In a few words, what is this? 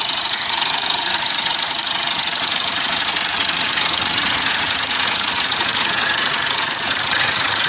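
tractor engine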